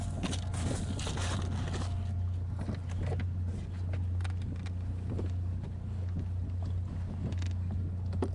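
Steady low hum of a boat's engine running, with scattered small clicks and knocks of handling on deck. A rustling noise in the first two seconds fades out.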